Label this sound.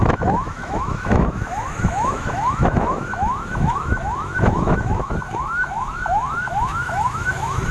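siren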